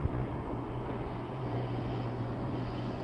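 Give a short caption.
Hawker Hurricane Mk XIIa's Merlin V12 engine droning through a display pass, its pitch falling steadily as it draws away.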